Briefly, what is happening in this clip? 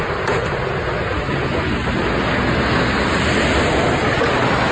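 Kitchen clatter: scattered sharp knocks and clinks of items being handled, over a steady background hum.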